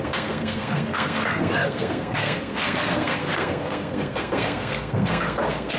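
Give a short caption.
A knife or cleaver chopping into coconuts.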